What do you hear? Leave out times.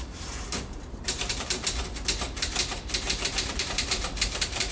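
Typing on a keyboard close to the microphone: rapid runs of keystroke clicks, broken by a few brief pauses.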